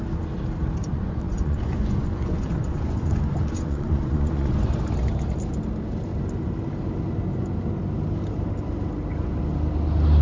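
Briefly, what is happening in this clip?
Road noise inside a moving car's cabin: a steady low rumble of tyres and engine.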